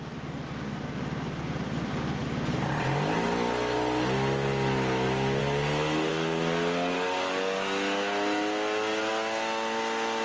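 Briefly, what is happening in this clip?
Yamaha TMAX scooter's parallel-twin engine, fitted with an OUTEX aftermarket muffler, on a dynamometer power run.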